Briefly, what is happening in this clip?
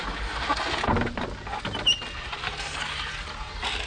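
A sludge bailer being hauled up on its line through a 160 mm plastic well casing: scraping and rustling with a few knocks against the pipe.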